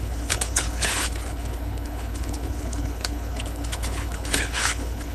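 Knife slicing through a semi-frozen chicken breast on crumpled aluminium foil: a few short scraping, crinkling strokes, a cluster about half a second in and more near the end, over a steady low hum.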